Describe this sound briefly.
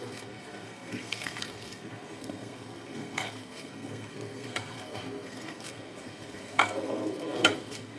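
A hand kneading and squeezing a wet mix of chopped Malabar spinach leaves and rice flour in a steel bowl: soft squishing and rustling, with irregular light clicks against the metal bowl.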